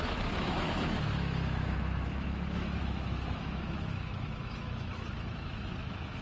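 Motor vehicle engine rumble with road noise, heaviest in the first few seconds and easing a little toward the end.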